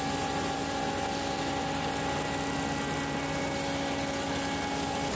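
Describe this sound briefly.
An engine running steadily with an unchanging hum.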